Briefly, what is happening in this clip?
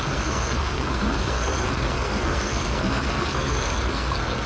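Steady rush of river water.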